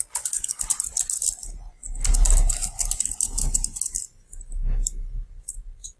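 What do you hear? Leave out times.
Computer keyboard typing, quick keystrokes coming in several runs with short pauses between.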